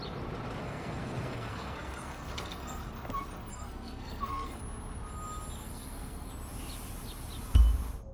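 Outdoor traffic ambience: a steady rumble and hiss of road vehicles, with a few short faint tones in the middle. A sudden loud low thump comes near the end.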